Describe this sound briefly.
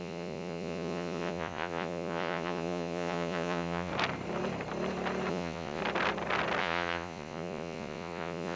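KTM 950 Super Enduro's V-twin engine running under load on a slow trail climb, its pitch shifting up and down.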